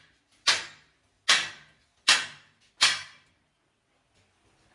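Hammer blows on a steel truck wheel rim clamped in a lathe chuck. There are five sharp metallic strikes about 0.8 seconds apart, each ringing out briefly, and they stop about three seconds in.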